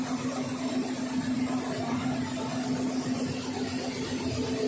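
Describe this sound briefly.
Non-woven slitting and rewinding machine running steadily at speed: a constant whir from its rollers and rewind shafts, with a steady hum.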